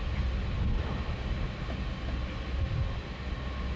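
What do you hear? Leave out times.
Steady low mechanical rumble with wind gusting across the microphone, and a faint thin steady whine running above it.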